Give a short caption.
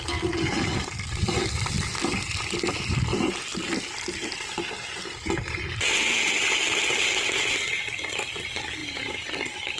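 Fennel seeds and curry leaves sizzling in hot sesame oil in an aluminium pot, stirred with a steel ladle, with small scrapes and clicks from the ladle.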